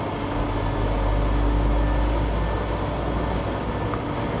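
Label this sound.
mechanical hum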